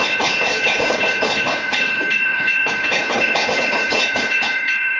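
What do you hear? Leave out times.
Melbourne Metro suburban electric train running past a level crossing, its wheels clacking regularly over the rail joints, while the crossing's alarm bells ring steadily throughout.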